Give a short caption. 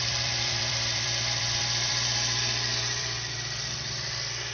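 Subaru's small four-cylinder engine idling steadily after a cold start.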